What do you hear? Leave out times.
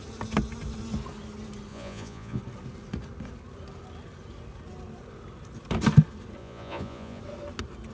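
Honey bees buzzing in a steady hum.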